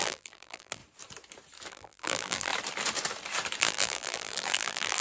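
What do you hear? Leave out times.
Crinkly wrapping being handled and rummaged through, rustling and crackling in long irregular bursts.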